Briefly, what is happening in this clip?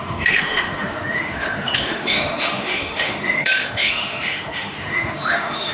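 Clinks and knocks of spoons and dishes, with squawking, chirping bird calls in runs of quick sweeps.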